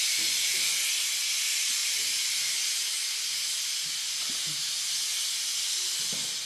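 Handy pneumatic motorcycle lift table venting compressed air as it lowers the bike: a steady hiss that starts abruptly and tapers off near the end as the lift settles.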